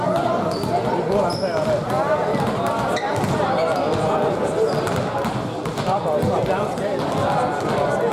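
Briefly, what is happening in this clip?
Echoing sports-hall hubbub of many voices talking at once, with a basketball bouncing on the court floor now and then and occasional short high sneaker squeaks.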